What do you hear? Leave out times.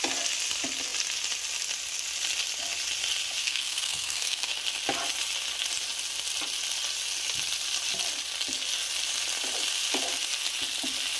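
Vegetables stir-frying in olive oil in a nonstick frying pan: a steady sizzling hiss, with short knocks and scrapes here and there as a spatula turns them.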